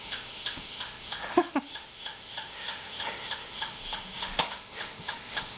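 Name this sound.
toy dog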